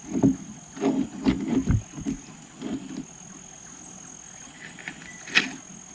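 Light knocks and bumps in a small wooden sampan, the sharpest a little before the end, over a steady high-pitched whine.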